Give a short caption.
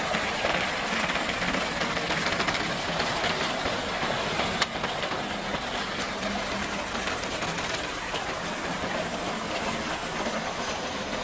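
Concrete mixer truck running as it discharges, wet concrete pouring from the turning drum down the steel chute in a steady, even rush of noise.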